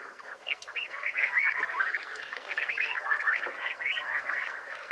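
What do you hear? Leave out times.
Sandgrouse calling: many short chirping calls that overlap one another, as from a group of birds.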